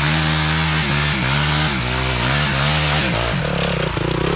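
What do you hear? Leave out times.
Small engine running close by.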